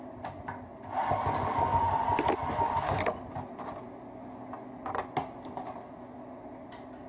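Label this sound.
cordless drill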